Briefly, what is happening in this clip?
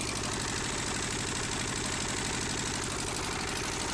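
A wooden fishing boat's engine running steadily under way.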